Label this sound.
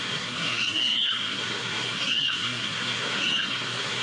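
eaglet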